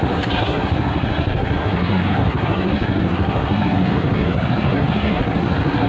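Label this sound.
engine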